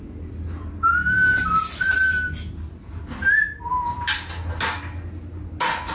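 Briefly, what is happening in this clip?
A few short whistled notes, each held at one pitch, mixed with loud clanks and rattling from the metal treadle stand of a sewing machine as it is handled.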